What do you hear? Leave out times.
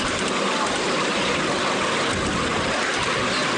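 Ride-on miniature Intercity 125 train running steadily along its track, heard from aboard: a constant rumble of wheels on rail and running gear, with wind on the microphone.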